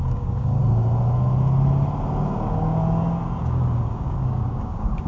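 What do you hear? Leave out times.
2006 Ford Mustang GT's 4.6-litre V8 exhaust, running through a Pypes off-road X-pipe and Magnaflow axle-back mufflers, heard inside the cabin while driving: a steady low drone.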